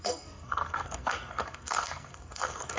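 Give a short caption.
Plastic battery packaging crinkling and crackling in the hands as it is handled and opened. The crackles and clicks come irregularly, with several louder snaps among them.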